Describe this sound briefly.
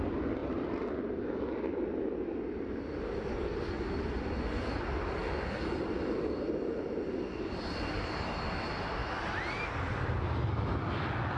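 Two-seat Royal Norwegian Air Force F-16's Pratt & Whitney F100 turbofan running loud and steady on the runway.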